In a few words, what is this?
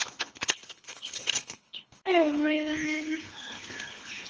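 handling noise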